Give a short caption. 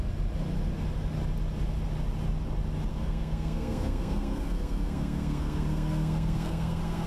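LS1 V8 of a 1969 Camaro restomod driving, heard from the cabin with the windows down over heavy wind and road noise.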